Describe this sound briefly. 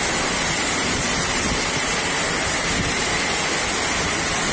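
Heavy downpour driven by strong wind: a steady, dense rushing noise.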